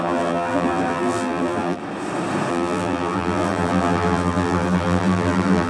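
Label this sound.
engine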